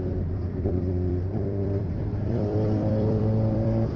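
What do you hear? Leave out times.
Motorcycle engine running under the rider while riding, its pitch rising as it accelerates and stepping or dropping with gear changes and throttle, over a steady rush of wind noise.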